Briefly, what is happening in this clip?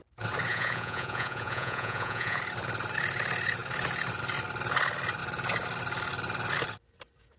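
Scroll saw running, its fine blade cutting thin wood stock. The saw's noise stops abruptly several times for a moment.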